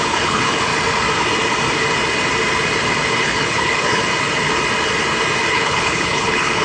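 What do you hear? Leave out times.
Hand-held hair dryer running steadily.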